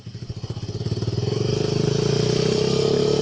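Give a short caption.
Yamaha Mio Fino 125 FI scooter's single-cylinder four-stroke engine, stock, breathing through an aftermarket Akrapovic blue slip-on exhaust: idling with even pulses.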